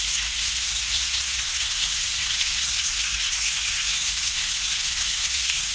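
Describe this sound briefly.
Steady gentle rain: an even, dense patter of drops with no thunder.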